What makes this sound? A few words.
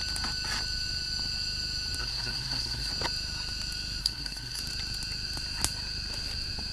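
insects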